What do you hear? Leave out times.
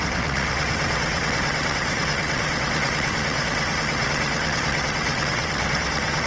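Massey Ferguson MF 2775 tractor's Perkins V8 diesel engine idling steadily.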